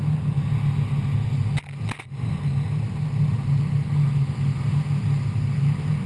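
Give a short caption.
Ski boat's engine running at towing speed with water and wind rushing past, a loud steady drone.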